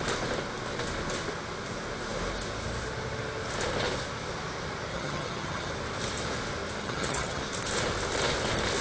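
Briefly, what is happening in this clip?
A Dennis Trident 12 m double-decker bus driving along, heard from inside on the upper deck: steady engine and road noise with short knocks and rattles now and then.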